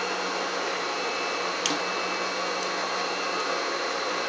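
A steady machine hum and hiss with no stitching rhythm, and a single light click about one and a half seconds in.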